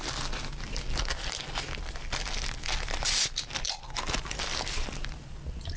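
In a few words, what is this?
pouring liquid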